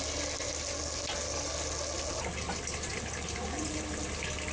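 Clay pot of chickpea curry simmering over an open wood fire, a steady sizzling hiss with scattered crackles and ticks from the burning wood.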